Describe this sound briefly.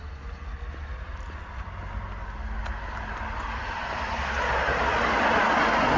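A Mercedes-Benz sedan approaching on the road and passing close by.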